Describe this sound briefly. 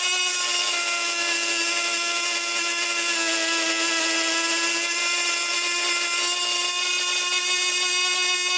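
Carl Profi 15 model engine running flat out on a test bench, with a high-pitched whine.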